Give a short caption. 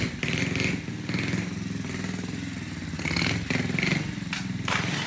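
Small moped engine running under a steady drone, blipped hard several times in short loud bursts as the bike is ridden and lifted into a wheelie, with some clattering knocks in between.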